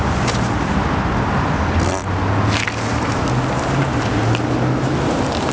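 A car under way: a steady low engine hum beneath loud, even road and wind noise, with a few brief sharp ticks.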